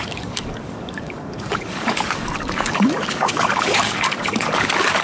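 A hooked trout thrashing and splashing at the surface of a shallow river close by, a quick run of small splashes that comes thicker in the second half as it is played toward the landing net, over the steady wash of the current.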